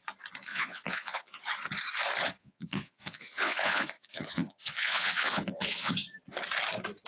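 Foil-wrapped trading card packs crinkling and rustling as they are pulled out of their cardboard box and stacked, in several separate bursts with small taps between.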